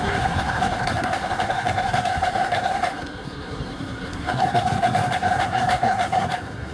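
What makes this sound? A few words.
bicycle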